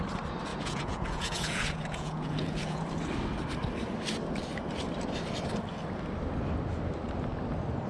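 Close handling noise: scraping and rustling from hands and clothing near the microphone, over a steady low rumble of moving water, while a chub is held in shallow river water beside a rubber landing net.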